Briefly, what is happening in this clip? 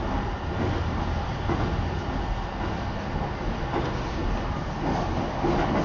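A Shin'etsu Line passenger train running at speed, heard from inside the passenger car: a steady rumble of wheels and running gear.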